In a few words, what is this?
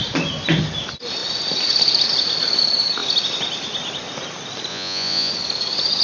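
cicadas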